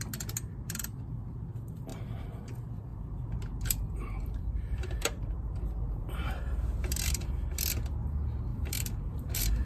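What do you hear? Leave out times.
Hand ratchet clicking in short irregular runs as T40 Torx bolts on a motorcycle's rear brake caliper are turned and tightened, over a low steady rumble.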